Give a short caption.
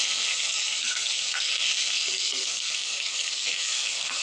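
Chopped onions sizzling steadily in hot oil and popped mustard seeds in a clay pot.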